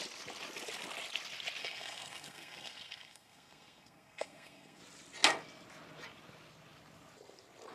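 Salt and whole spices tipped into a large aluminium pot of boiling water, which hisses and bubbles up for about three and a half seconds, then settles to a quieter bubbling. A small click about four seconds in and a loud, sharp knock a second later.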